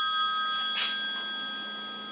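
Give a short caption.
Rotary telephone's electromechanical ringer striking its twin brass bell gongs.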